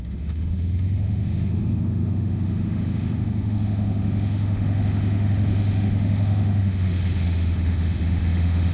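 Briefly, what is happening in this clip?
Light tow plane's piston engine running as it taxis up to a glider for an aerotow launch.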